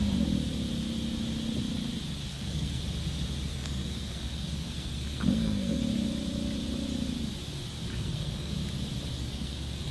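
American alligator growling: two low, drawn-out growls about two seconds each, one at the start and one about halfway through, part of a repeating series. A territorial growl, an alligator establishing its territory.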